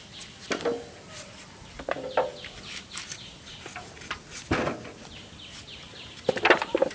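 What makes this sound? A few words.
chicken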